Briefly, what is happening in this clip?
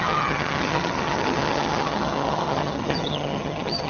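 Cars driving slowly through a shallow ford, with water sloshing and splashing around the tyres over the sound of running water.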